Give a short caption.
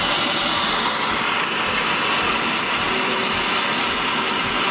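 Jet alcohol stove burning at full output, a steady hiss from its vapour jets as it heats a pot of water at a rolling boil.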